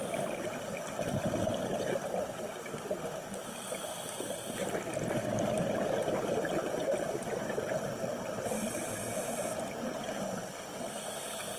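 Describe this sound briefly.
Underwater recording of a scuba diver breathing through a regulator: a brief hiss on each inhale.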